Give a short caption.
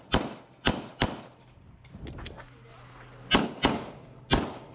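Semi-automatic pistol fired in rapid strings of shots, mostly in pairs.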